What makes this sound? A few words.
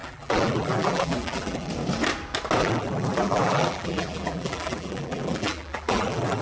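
skateboard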